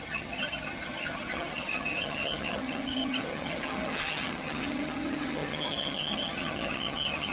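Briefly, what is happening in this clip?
Crawler bulldozer's steel tracks squealing, many short high squeaks over and over as the machine moves, over a steady low drone.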